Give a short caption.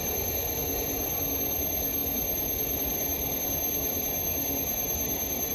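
Electric potter's wheel running at a steady speed, a quiet hum with a high thin whine.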